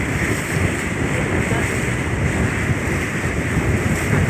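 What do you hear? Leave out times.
Aboard a moving boat: the engine runs steadily under rushing water, with wind buffeting the microphone.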